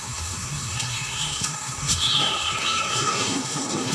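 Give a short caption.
Water from a kitchen faucet running and splashing into a stainless steel sink as hands are lathered and rinsed under it. It is steady.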